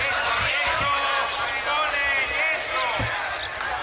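Players' voices shouting and calling out indistinctly during a football match. A few dull thuds of the ball being struck come near the start, about a second in, and again near the end.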